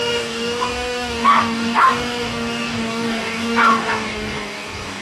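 Countertop blender running with a steady motor hum, blending canned ham, pimientos, Cheez Whiz and milk into a creamy sandwich spread. Over it a small dog barks sharply about four times, twice close together about one and a half seconds in and again near four seconds.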